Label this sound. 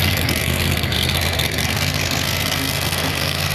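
race car engine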